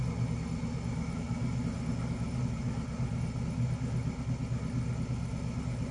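Land Rover engine running steadily at low revs as the truck crawls over rocks on a steep trail.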